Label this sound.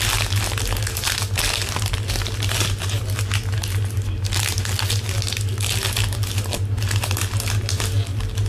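foil wrapper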